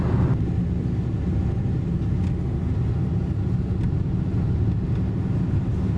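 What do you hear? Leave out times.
Steady road and engine noise inside a car driving at speed.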